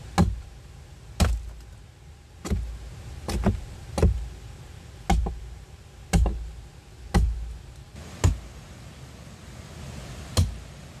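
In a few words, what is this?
wood chopping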